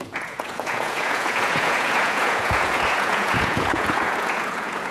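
Audience applauding in a large hall, building up shortly after the start and fading toward the end.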